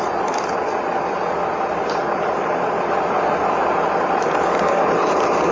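Steady outdoor street noise at a night-time intersection, picked up by a police body camera's microphone, growing slightly louder over the last couple of seconds.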